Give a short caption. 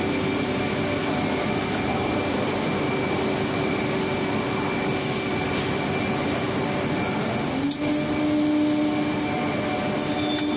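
HOMAG Optimat BMG 511 5-axis CNC machining centre running: a loud, steady machine drone with several whining tones.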